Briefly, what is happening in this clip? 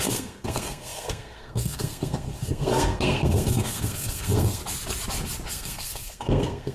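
Sandpaper being rubbed by hand over a bare sheet-metal scooter fender in quick, uneven back-and-forth strokes. It is scuffing the surface so the primer has something to grip.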